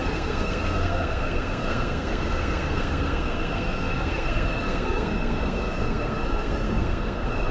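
Indoor shopping-mall ambience: a steady low rumble and hiss with a few faint, steady high-pitched tones.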